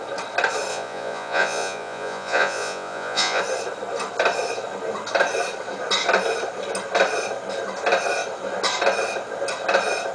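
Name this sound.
gas engine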